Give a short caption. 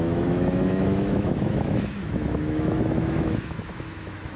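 2015 Ford Focus ST's turbocharged 2.0-litre four-cylinder through a Hooker Blackheart 3-inch stainless catback exhaust, heard from inside the car while accelerating, the revs climbing and dropping back at several upshifts.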